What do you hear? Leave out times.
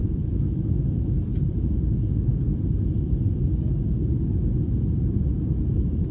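Steady low rumble of cabin noise inside an Airbus A321neo airliner in flight: engine and airflow noise heard through the fuselage.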